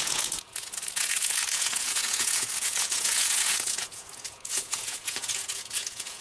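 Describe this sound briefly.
Clear plastic wrap being torn open and crinkled by hand as a roll of diamond painting drill bags is unwrapped and unrolled. The crinkling comes in irregular bursts with short pauses.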